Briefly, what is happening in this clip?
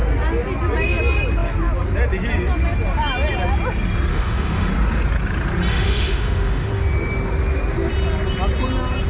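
Busy night-time city street: steady traffic rumble from cars and buses crawling past, with passers-by talking nearby.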